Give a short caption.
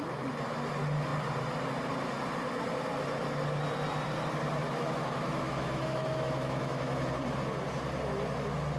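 KiHa 47 two-car diesel railcar pulling out under power.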